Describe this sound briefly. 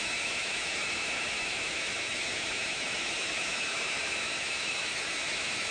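F-35 fighter's single turbofan jet engine running: a loud, steady rushing hiss with a high whine.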